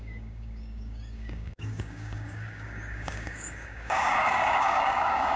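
Small birds chirping over a deep, steady low rumble that shakes the ground, which she takes for a tractor driving somewhere. About three and a half seconds in, a louder steady hiss comes in over the chirps.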